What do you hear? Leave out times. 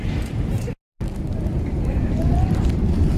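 Steady low rumble of a busy metro station, with scattered voices of people around.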